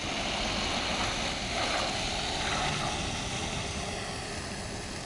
Sound effects > Vehicles
A bus leaving in Tampere, Finland. Recorded with OnePlus Nord 4.